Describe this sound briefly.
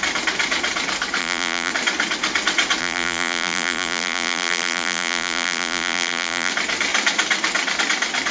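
Small experimental single-acting rotary-valve steam engine running steadily on steam from a small vertical boiler, making a rapid, even mechanical beat.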